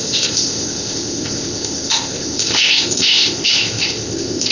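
Kitchen tap running steadily into a sink, with a few short, loud bursts, the loudest about three seconds in, as air is blown by mouth through the clogged body of a Nelson tractor lawn sprinkler to force the dirt out.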